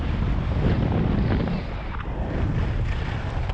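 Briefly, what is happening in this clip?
Wind buffeting an action camera's microphone while skiing downhill, a heavy irregular rumble, with the hiss and scrape of skis on packed piste snow swelling several times through the turns.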